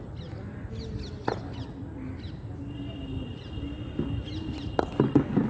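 Birds chirping repeatedly in the background. About four and a half seconds in comes the sharp crack of a cricket bat meeting a thrown ball on a defensive stroke, followed by a run of louder knocks.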